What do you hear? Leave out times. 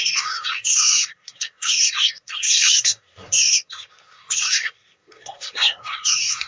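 A flock of budgerigars chirping and chattering.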